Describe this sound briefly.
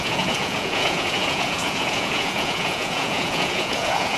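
Steady hiss of rain during a thunderstorm.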